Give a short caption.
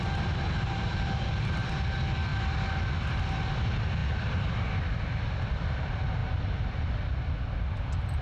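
Boeing 777-200F freighter's twin GE90 turbofans at take-off thrust.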